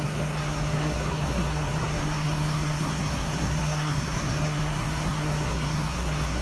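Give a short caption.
Ship's engine-room machinery running steadily: a constant low hum under a loud, even wash of machinery noise.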